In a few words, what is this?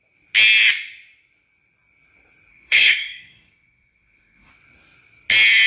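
cicada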